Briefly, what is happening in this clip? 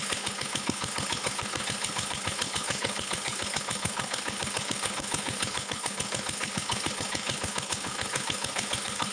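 1949 Petter A1 air-cooled single-cylinder stationary engine running at a steady, even beat while belt-driving a dynamo, under a heavy electrical load from a travel kettle drawing about 550 watts, near the limit of the generator set.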